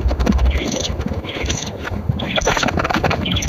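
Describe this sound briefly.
A bird chirping repeatedly.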